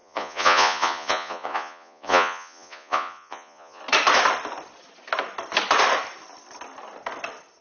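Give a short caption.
Showdown rally: the ball, with metal pellets inside, rattles as it rolls across the wooden table.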